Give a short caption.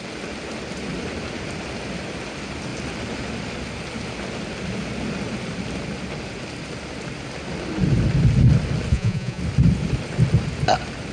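Steady rain falling on wet pavement.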